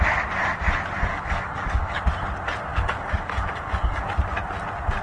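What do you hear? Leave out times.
Rapid, uneven clicking and knocking, many strokes overlapping, with low thuds underneath. It fits a clock's tick-tock or clip-clop percussion stacked several times over in an effects-processed nursery-rhyme track.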